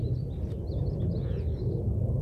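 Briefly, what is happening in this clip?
Wind rumbling on the microphone, rising and falling in gusts, with small birds chirping now and then.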